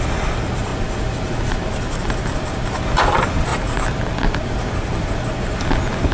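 Fine-nib fountain pen scratching across ruled notebook paper as it writes a word, a scribble and a small box. Soft continuous scratching with a few sharper, short strokes, the loudest a little past the middle.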